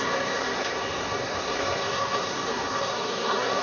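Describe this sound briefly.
Steady whirring drone of a running motor or fan, like shop equipment, with a few light clicks and knocks scattered through it.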